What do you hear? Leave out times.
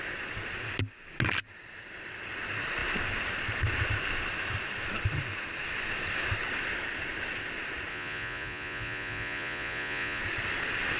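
White-water river rushing around a kayak, heard close from a camera mounted on the boat, getting louder as the kayak runs into rapids.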